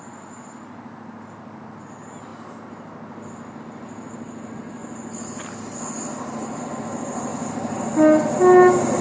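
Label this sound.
train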